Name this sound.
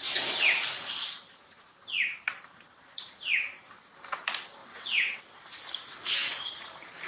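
bird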